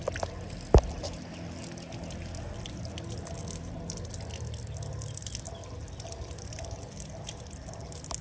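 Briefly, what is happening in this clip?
Poultry calling.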